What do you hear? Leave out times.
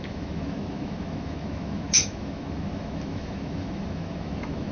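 Stainless steel toenail nippers snipping through thickened toenails.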